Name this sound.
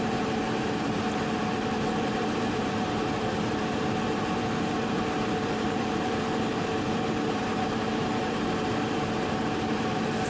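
hum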